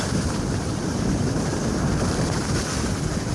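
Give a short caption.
Wind buffeting an action camera's microphone, a steady rushing as the wearer slides down a snowy slope.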